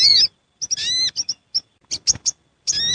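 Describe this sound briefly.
Olive-backed sunbirds calling noisily together.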